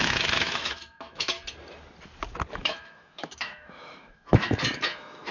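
A cordless drill/driver runs for about a second, loosening a bolt on a steel engine hoist frame. It is followed by scattered metallic clinks and clanks as the steel parts are handled, with a short cluster of them near the end.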